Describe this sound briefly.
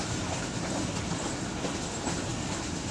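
Jaffar Express passenger train running on the track, heard from on board at an open door or window: a steady rumble and clatter of wheels on rails.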